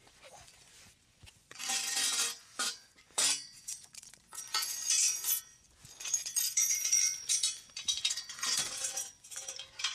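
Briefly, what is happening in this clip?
Metal clinking, clanking and rattling as a tow bar is worked loose and taken off an old VW Beetle.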